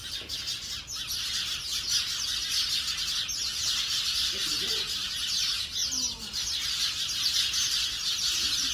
Rue Pascal Tavernier, Saint-Étienne, France - starling & cat
étourneaux (starling) dans un massif puis arrivée d'un chat. Deux promeneurs s'arrêtent et caressent le chat.
Enregistrement via Iphone SE puis normalisation avec Audacity